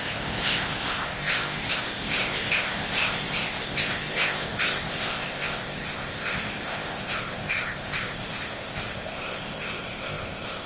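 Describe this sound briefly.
SY class 2-8-2 steam locomotive hissing steam steadily.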